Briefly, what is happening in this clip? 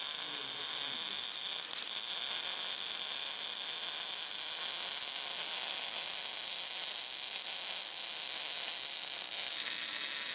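Angle grinder running steadily against metal, a high whine over a hiss.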